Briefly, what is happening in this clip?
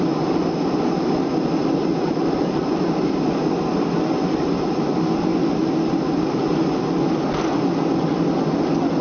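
Cabin noise of a Boeing 747SP's four jet engines at climb power just after takeoff, heard from inside the cabin: a steady rushing drone with a few faint steady whining tones.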